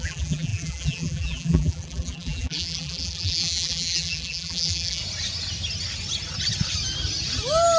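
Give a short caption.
Outdoor birdsong: many small birds chirping continuously in a dense high chorus.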